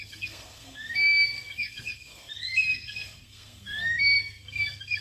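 Crested serpent eagle giving its shrill call three times, about a second and a half apart. Each call is a rising note that runs into a held high whistle, followed by a few short notes.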